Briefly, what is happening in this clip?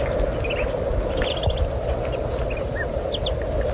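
Near quiet, with faint scattered peeping of ducklings over a steady low hum.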